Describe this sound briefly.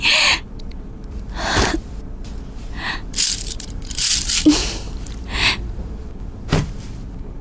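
Cloth curtains being pushed open by hand along their rod: a series of short rustling, swishing noises.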